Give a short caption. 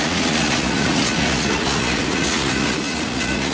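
Intermodal freight train of trailers and double-stack container cars rolling steadily past, wheels clacking over the rail joints.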